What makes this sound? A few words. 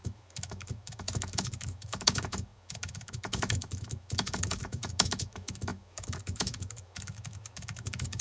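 keyboard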